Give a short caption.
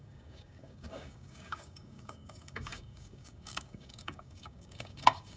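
Ratcheting wrench backing out water pump bolts on a Mazda/Ford 3.0L V6: scattered clicks and light metal taps.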